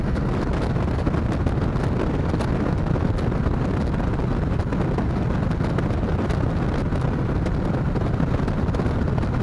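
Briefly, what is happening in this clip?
Chopper-style motorcycle engine running steadily at cruising speed, with wind rushing over the microphone.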